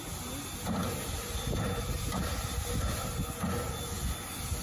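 Steam locomotive 1309, a 2-6-6-2 Mallet, standing at idle and puffing: five sharp chuffs a little under a second apart, over a steady hiss and low rumble.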